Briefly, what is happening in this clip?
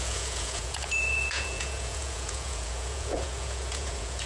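Chopped spinach, onion and garlic sizzling steadily in oil in a nonstick frying pan, with a few sharp clicks and taps from the spoon and eggshells against the pan.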